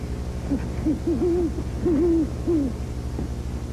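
An owl hooting: a faint series of about five low hoots, the middle two longer and wavering in pitch, over a steady low hum.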